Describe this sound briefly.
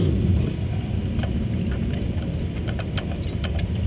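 Dirt-track race car's engine idling with throttle blips.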